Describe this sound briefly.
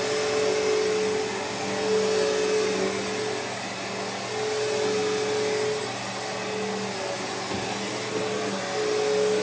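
Bissell CleanView 8975 upright vacuum running on carpet. Its motor makes a steady whine over a rushing of air, swelling and easing a little as the cleaner is pushed back and forth.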